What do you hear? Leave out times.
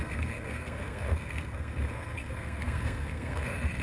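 Harley-Davidson FXRDI V-twin engine running steadily as the motorcycle rides along a village road, with wind noise on the microphone.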